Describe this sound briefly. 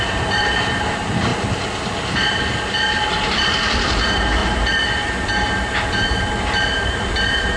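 A long freight train rolling past, its cars rumbling along the rails with steady high-pitched squealing; the sound slowly fades.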